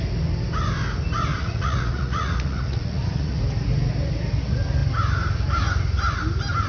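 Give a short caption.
Crows cawing in two short series of about four caws each.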